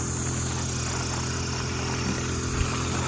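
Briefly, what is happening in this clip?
A steady low mechanical hum, with an even high insect drone from crickets or cicadas over it.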